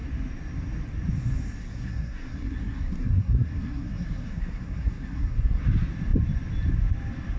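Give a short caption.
Low, uneven rumble of a train standing at a station platform, with a faint steady high-pitched whine above it.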